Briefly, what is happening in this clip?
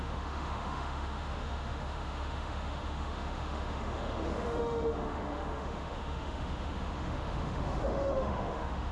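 Heavy truck diesel engine running steadily at a constant low rumble.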